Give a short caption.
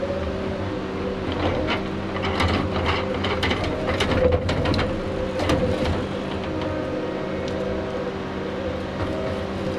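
Diesel engine of a Tigercat 234B log loader running steadily under hydraulic load.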